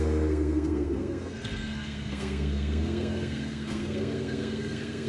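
A four-wheel-drive vehicle's engine pulls past close by at low speed. It runs at a steady pitch after a rise in revs just before, then eases off about three seconds in, with a few light knocks.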